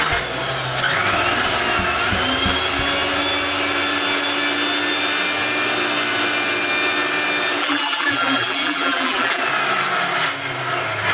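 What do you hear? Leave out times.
Electric mixer grinder running loud with a steel jar, grinding to a paste. The motor starts abruptly.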